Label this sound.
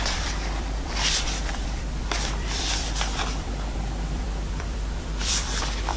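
packaging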